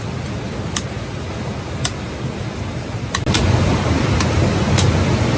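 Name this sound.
machete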